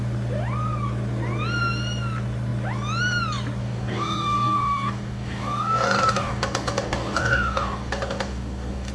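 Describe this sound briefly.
Four-week-old Birman kittens mewing, about nine short high-pitched mews, each rising and falling in pitch.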